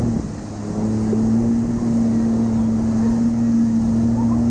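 Jet ski engine running steadily at speed while towing an inflatable biscuit, with the rush of water and wake. Its note dips briefly about half a second in, then comes back steady.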